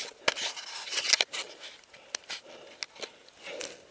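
Snowboards scraping and crunching through powder snow, in irregular bursts with sharp crunches.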